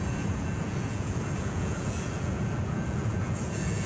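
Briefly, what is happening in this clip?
Freight train cars rolling through a grade crossing with a steady, heavy rumble of wheels on rail.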